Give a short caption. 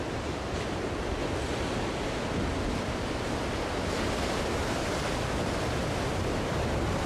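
Strong wind buffeting the microphone over the steady rush of heavy storm surf breaking offshore.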